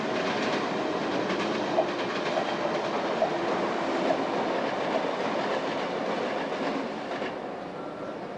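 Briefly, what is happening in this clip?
Double-deck electric suburban train running past, its wheels clacking over rail joints in a few sharp knocks.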